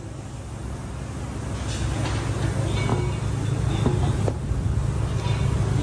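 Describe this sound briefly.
Light metallic clinks and knocks as an alloy wheel is fitted onto a car's rear hub and turned by hand to line up its bolt holes, over a steady low hum that grows louder.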